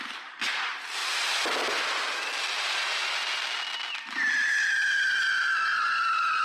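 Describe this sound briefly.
Consumer fireworks going off.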